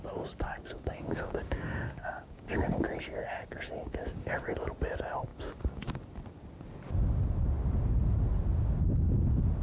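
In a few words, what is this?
wind noise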